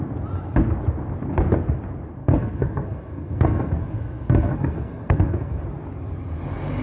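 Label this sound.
fireworks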